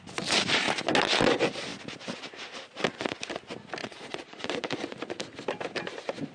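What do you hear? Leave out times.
Irregular crackling and rustling clicks from a handheld phone's microphone being handled and jostled as the camera moves.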